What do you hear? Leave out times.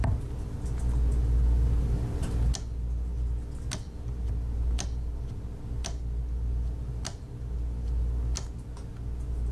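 Keystrokes on a Leopold FC660C's Topre capacitive rubber-dome switches.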